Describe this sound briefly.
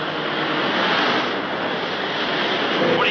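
Car engine running on the road.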